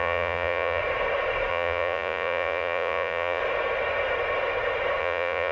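Steady radio static: an even hiss over a two-way radio channel, loud and unbroken.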